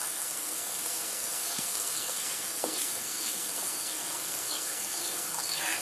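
Water with leaves boiling in a pot on a stove, giving a steady bubbling hiss. From about half a second in, a bird chirps over it in short, high, falling peeps, roughly two a second.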